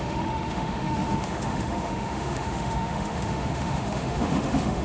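Heavy rain mixed with the steady running noise of an SMRT East West Line train, heard from inside a carriage. A steady high hum holds over the rumble, with scattered sharp raindrop ticks, and the rumble grows louder near the end.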